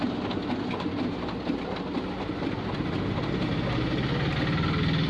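Canon Advance 6265/6065 copier running a copy job: its automatic document feeder pulls originals through and paper feeds out with a rapid, continuous clatter of clicks. A low mechanical hum grows stronger about three seconds in.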